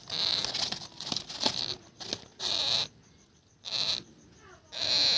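Baby Indian ringneck parrot chick giving short, hoarse begging calls, about five of them with pauses in between.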